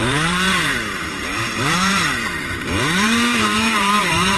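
Two-stroke chainsaw revving in three bursts, its pitch rising and falling with each.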